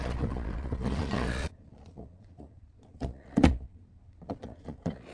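Rustling handling noise that cuts off suddenly about one and a half seconds in, followed by a few scattered knocks and clicks as wiring and plastic trim are handled around a car's centre console.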